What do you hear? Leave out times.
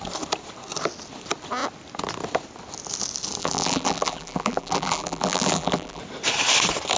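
Clear plastic blister packaging crinkling and crackling as it is handled and pulled apart to free a model locomotive.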